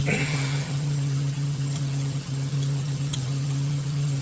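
Steady low electrical hum, with a soft knock near the start and one faint tiny tick about three seconds in.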